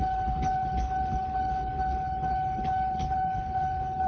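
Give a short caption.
Railway level-crossing warning alarm sounding one steady high tone over the low rumble of a passenger train passing, with wheels clicking over the rail joints.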